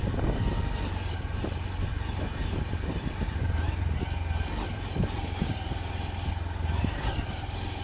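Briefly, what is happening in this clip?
Honda SP 125's 124 cc single-cylinder engine running as the motorcycle rides over a rough dirt track, with scattered knocks and rattles from the bumpy ground.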